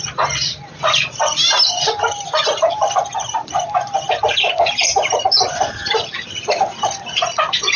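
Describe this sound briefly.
A flock of budgerigars chattering and chirping nonstop in a dense, high warble.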